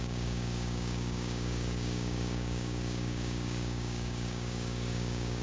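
Steady electrical hum with a stack of even overtones over a faint hiss, unchanging and with no other sound: the programme's audio track has gone dead.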